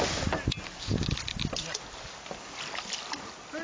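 A few sharp clicks and light knocks from a plastic kayak being handled at the water's edge, with a voice briefly near the end.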